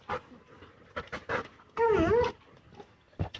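German shepherd dog whining: a short pitched whine at the start, then a louder, longer whine about two seconds in whose pitch dips and rises again.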